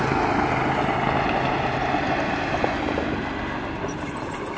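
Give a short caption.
Engines of several side-by-side off-road vehicles running as they drive along a dirt trail, a steady hum that slowly fades as they move away.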